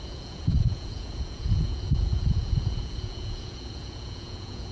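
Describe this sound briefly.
Crickets calling in a steady, continuous chorus.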